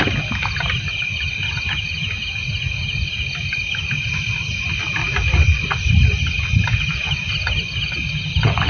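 A steady chorus of night insects chirping in a fast, pulsing rhythm, with scattered low thuds and rustles of footsteps on dry grass.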